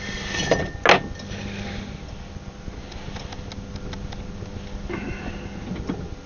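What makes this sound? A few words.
potter's wheel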